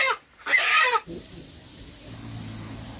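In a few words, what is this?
chicken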